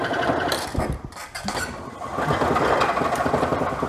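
Wood lathe turning a wooden blank while a hand-held gouge cuts it: a noisy scraping with rapid chatter over the spinning of the lathe. The blank is not running true. The cut eases off about a second in and then picks up again.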